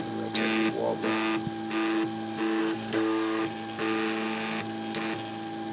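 Printrbot Simple 3D printer's stepper motors running as the print head moves back and forth laying down infill, the motor tone jumping to a new pitch every half second or so with each move. A faint steady high tone runs underneath.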